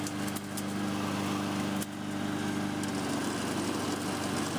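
The Honda overhead-cam engine of a Husqvarna LC221A all-wheel-drive walk-behind mower running steadily with its self-propel transmissions engaged, driving the mower forward. The drive is working properly.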